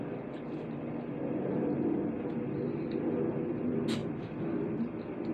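A steady rumbling background noise, over which come a few short wet clicks and smacks of biting into and chewing watermelon, the sharpest about three and a half seconds in.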